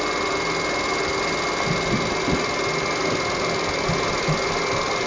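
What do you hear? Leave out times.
Projector running: a steady fan-like whir with a thin, steady high whine over it.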